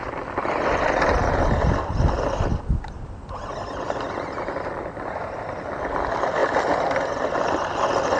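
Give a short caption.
GPTOYS S926 1:12-scale 4WD RC truck running on loose dirt: its electric motor and gears whine with rising and falling pitch as the throttle changes, over the noise of the tyres churning the ground.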